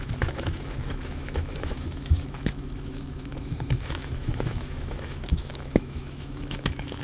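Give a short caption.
Hands squeezing and breaking apart blocks of reformed gym chalk mixed with glitter. Dry, crunchy crackling and crumbling as the blocks fall apart into loose powder.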